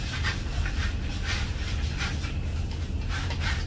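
Hand pump pressure sprayer misting insecticide solution onto potted houseplants in a run of short hissing sprays, over a steady low hum.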